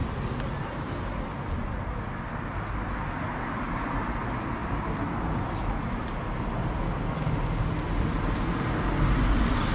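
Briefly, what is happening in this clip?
Town street traffic.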